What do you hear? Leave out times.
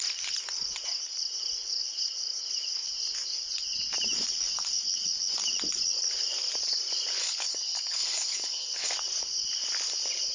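A steady, pulsing high-pitched chorus of insects shrilling.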